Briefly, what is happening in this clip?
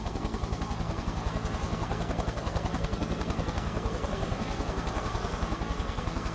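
Helicopter rotor sound, a track laid on by the broadcaster: a steady, rapid blade chop over a low engine drone, unchanging throughout.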